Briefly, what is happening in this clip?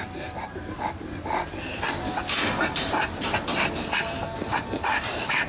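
Senior dog panting in short, quick breaths.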